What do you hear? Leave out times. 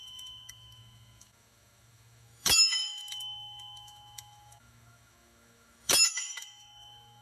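Six air-rifle pellet strikes on a hanging bell target.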